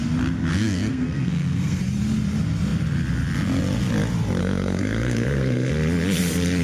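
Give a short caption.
Several motocross bikes' engines revving up and down as they ride the track, their pitch rising and falling over and over.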